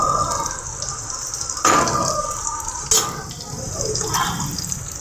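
Samosas deep-frying in hot oil: a steady sizzle and bubbling, with two sharp clicks about two and three seconds in.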